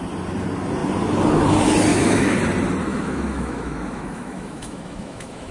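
A motor vehicle passing by: its noise swells to a peak about one and a half seconds in, with a low rumble under it, then fades away.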